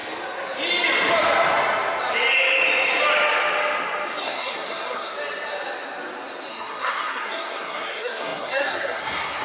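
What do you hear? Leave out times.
Children's high-pitched shouts and calls ringing through a large echoing sports hall, with a few sudden thuds of a futsal ball being kicked and bouncing on the wooden floor.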